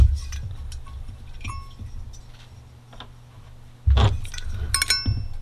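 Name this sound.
screws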